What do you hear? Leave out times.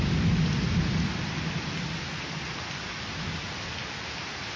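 Heavy rain falling steadily on bare ground and leaves.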